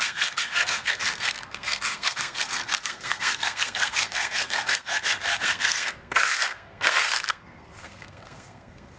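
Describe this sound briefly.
Metal scraper blade scraping loose plaster and grit off a concrete roof surface in rapid short strokes, coming in three long bursts with brief pauses between. In the last stretch the strokes turn lower and more rhythmic, as a wire brush scrubs the surface.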